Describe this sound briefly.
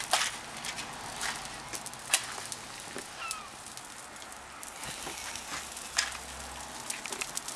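Burgers and sausages sizzling on a charcoal barbecue grill, with scattered crackles and pops from the fire.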